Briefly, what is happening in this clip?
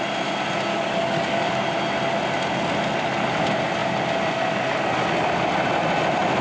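Albach Diamant 2000 self-propelled wood chipper running under load, chipping brushwood and conifer branches fed through its rollers: a loud steady mechanical din with a high whine that slowly rises and falls.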